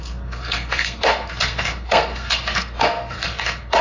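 Spring-powered BB gun being cocked by pushing its front slide and fired again and again in quick succession: a run of about a dozen sharp clacks, roughly three a second.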